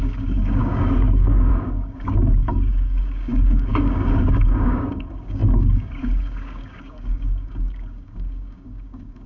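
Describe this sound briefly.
Water washing along the hull of a single rowing scull.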